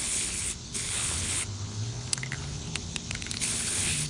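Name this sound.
spray paint can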